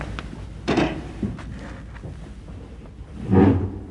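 A few faint footsteps and soft thumps on a wooden parquet floor, one about a second in and a louder one near the end.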